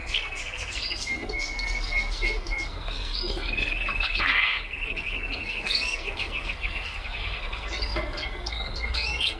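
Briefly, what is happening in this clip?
A room of caged pet birds, budgerigars among them, singing and chirping without pause. Rapid trills and warbling phrases overlap one another.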